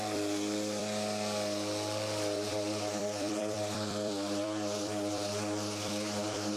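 Kärcher battery-powered commercial rotary mower running at full power on its lowest cutting height, a steady electric motor and blade hum as it cuts through long, thick grass.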